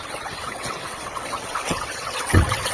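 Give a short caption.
Rain-swollen water running along a shallow concrete channel, trickling over stones in a steady wash.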